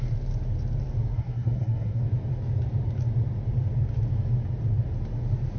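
Steady low rumble of a car driving slowly, engine and road noise heard from inside the cabin.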